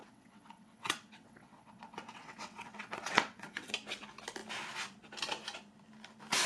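Small cardboard box being opened by hand and a metal hip flask slid out of it: rustling and scraping of cardboard with scattered sharp clicks, two louder ones near the end.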